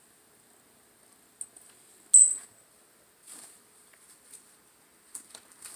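Small metal bell or tag on a cat's collar jingling in a few light clinks as the cat moves, the loudest a single ringing clink about two seconds in.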